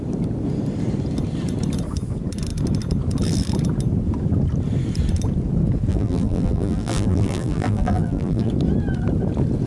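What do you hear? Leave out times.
Shimano Stradic spinning reel working during a fight with a redfish: cranking and clicking, with several short bursts of drag, over steady wind noise on the microphone.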